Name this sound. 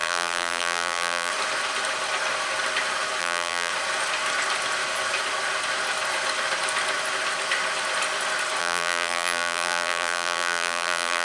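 milling machine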